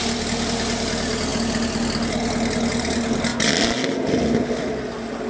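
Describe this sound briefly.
Cat-deleted exhaust of a 2021 Chevrolet Camaro 1LE running at a steady idle as the car rolls out.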